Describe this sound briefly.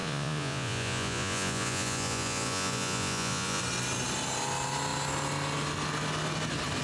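Motorcycle engine running at a steady road speed under wind and road noise on the bike-mounted camera.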